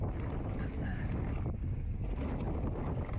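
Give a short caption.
Wind rushing over the camera microphone as a Santa Cruz Megatower mountain bike runs fast down a dirt trail, its tyres, chain and frame rattling over the bumps.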